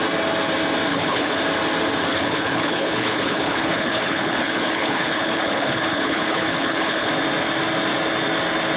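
Steady whirring hiss and hum of a running fan or blower, with a faint steady tone under it.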